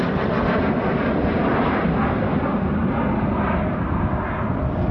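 Jet fighter's engine noise: a loud, steady rush with a faint whine in it.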